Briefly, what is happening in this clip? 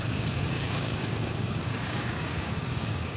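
Steady street traffic heard from a moving vehicle: motorcycle engines running, with a continuous low road rumble.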